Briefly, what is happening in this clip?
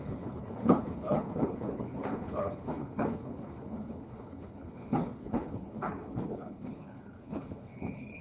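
Running noise of a 211 series electric train heard from inside the passenger car: a steady rumble with repeated knocks of the wheels over rail joints.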